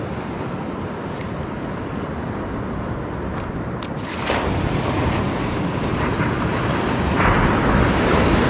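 Surf breaking on a reef, a steady wash of waves that swells louder about halfway through and again later, with wind on the microphone.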